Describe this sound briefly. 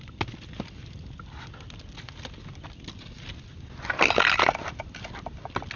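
Wood fire crackling in a stone hearth.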